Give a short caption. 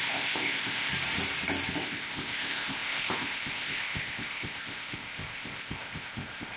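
Hot oil in a black kadai crackling with scattered pops around dried red chillies and seeds.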